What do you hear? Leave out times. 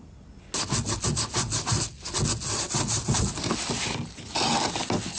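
Green abrasive scouring pad scrubbing over small black-painted metal label-holder pulls in quick back-and-forth strokes, scuffing the fresh paint.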